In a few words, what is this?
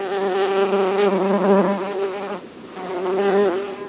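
honey bee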